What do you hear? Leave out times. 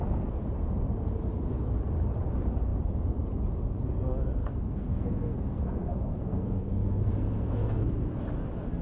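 Street noise from road traffic and wind rumbling on the microphone, with indistinct voices of people walking ahead.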